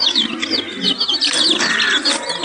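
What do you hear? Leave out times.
Chicks peeping in many short high chirps over a hen's soft, repeated low clucking.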